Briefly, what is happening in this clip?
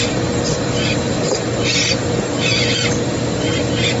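Axial SCX24 mini RC crawler's small electric motor and gears running as it crawls over dirt and stones, with birds chirping throughout.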